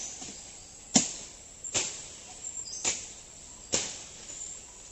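Machete (bolo) slashing through undergrowth: six sharp cuts, about one a second.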